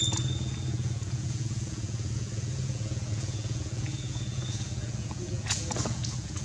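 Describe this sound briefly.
Steady low motor drone.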